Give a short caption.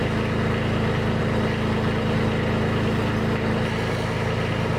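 Kubota compact tractor's diesel engine running steadily while the front loader's hydraulics raise and work the quick-attach pallet forks.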